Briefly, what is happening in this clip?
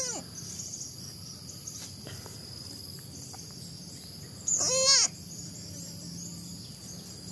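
Baby goats (kids) bleating: about ten short, high-pitched bleats at irregular intervals, a few of them longer and wavering. A steady high-pitched hum runs underneath.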